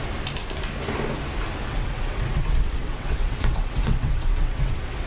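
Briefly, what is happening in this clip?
Typing on a white Apple computer keyboard: irregular key clicks.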